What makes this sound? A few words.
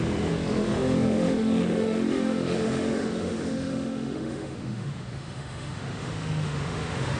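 engine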